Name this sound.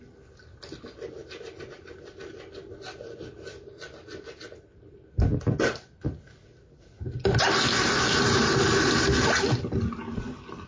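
water tap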